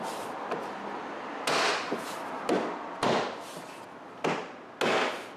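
Plastic trim cover on the inside of a Honda CR-V's rear hatch being knocked back into place by hand, its push-pin clips snapping in: about five sharp knocks at uneven intervals, with lighter clicks between them.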